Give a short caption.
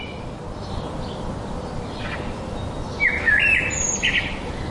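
Birdsong.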